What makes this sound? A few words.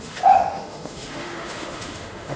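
dog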